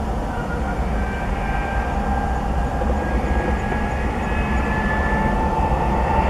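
Twin ALCO WDG-3A diesel locomotives working a freight train: a low engine rumble under a high turbocharger whine that rises slowly in pitch, growing a little louder as they approach.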